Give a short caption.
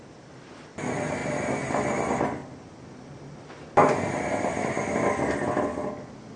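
Cubelets robot drive block's small geared electric motors whining steadily with light clicking as the robot rolls across a tabletop.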